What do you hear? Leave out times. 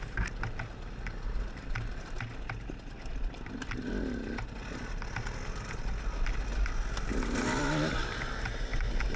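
KTM two-stroke enduro motorcycle engine revving up and down on a rocky trail.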